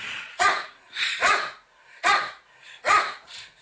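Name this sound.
dog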